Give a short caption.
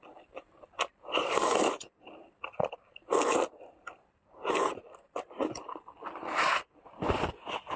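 Close-miked mukbang eating of wide noodles in broth.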